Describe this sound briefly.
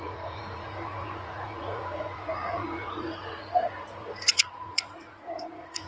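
Induction cooktop running under a steel saucepan of milky tea: a steady hum with a thin constant tone over a faint hiss, and a few faint clicks.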